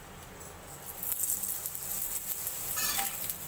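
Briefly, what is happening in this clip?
Oil sizzling on a hot iron tawa under a dal paratha.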